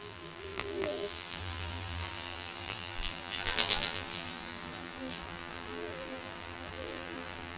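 Racing pigeons cooing in a loft: repeated low, throaty coos from several birds. Near the middle there is a brief burst of rustling.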